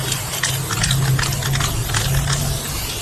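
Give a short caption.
Aerosol spray paint can hissing as paint is sprayed in strokes.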